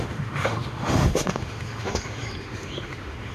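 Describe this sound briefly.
Small birds chirping over a farm field: many short, high-pitched, falling calls scattered throughout.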